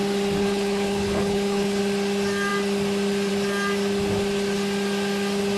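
Haas CNC mill's spindle running as an end mill cuts an aluminium paintball marker body: a steady, even hum that holds one pitch throughout.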